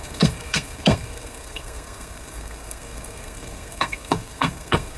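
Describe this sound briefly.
Straight carving knife cutting down along a cherry-wood spoon blank braced on a stump.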